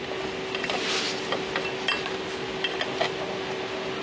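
Steel open-end wrench clinking against a metal oil-line fitting on a diesel engine as it is worked, a few scattered sharp metallic clicks, over a steady hum.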